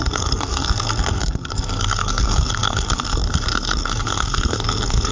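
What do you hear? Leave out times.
Steady rush of heavy rain and driving wind over a 360 camera's housing mounted outside a moving car, with tyre noise from the wet road and a deep rumble underneath.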